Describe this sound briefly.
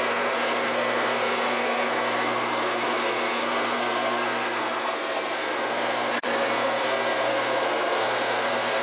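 Emco Super 11 CD metal lathe running steadily, its motor and spindle giving a constant mechanical whine while the cutting tool turns the part. There is a single sharp click late on.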